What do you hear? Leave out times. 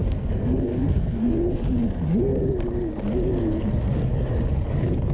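Steady wind buffeting on the microphone of a point-of-view camera on a mountain bike riding down a dirt road, mixed with the rumble of the tyres over dirt and gravel.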